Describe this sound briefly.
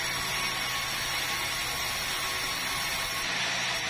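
Large sawmill band saw running, its blade cutting through a big red meranti log. A steady machine sound.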